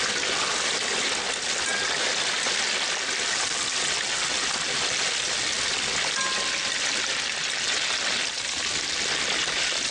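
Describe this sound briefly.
Batter-coated beef pieces, with green chillies and curry leaves, sizzling as they deep-fry in hot oil in a wide aluminium pan. A steel slotted spoon stirs them, with scattered clicks and scrapes against the pan.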